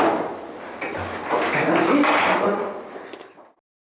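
A door being handled in a hotel corridor, with irregular clattering and rattling. The sound cuts off abruptly near the end.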